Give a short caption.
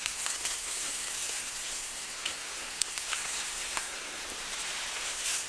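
Reformed gym chalk blocks crumbled and crushed by hand over a bowl of loose powder: a steady hiss of powder sifting through the fingers, with scattered sharp crunches as chunks break.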